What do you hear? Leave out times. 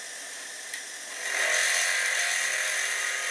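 Giraud powered case trimmer's electric motor running steadily while its carbide cutter trims and chamfers rifle brass case necks.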